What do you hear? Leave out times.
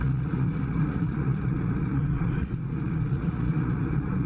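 Steady wind rush and rumble on a bicycle-mounted action camera's microphone while riding a road bike at about 23–24 mph, with a few short bursts of higher hiss.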